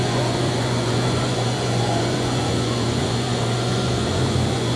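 A steady low mechanical hum with no other events.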